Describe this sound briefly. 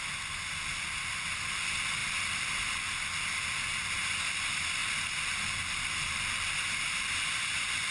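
Steady road, tyre and wind noise of a car driving along a sealed country road, heard from inside the car with the engine running underneath.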